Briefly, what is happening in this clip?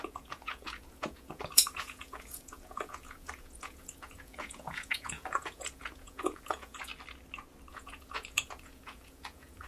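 Close-miked eating of raw squid sashimi noodles in a thick sea cucumber intestine sauce. Several loud wet slurps.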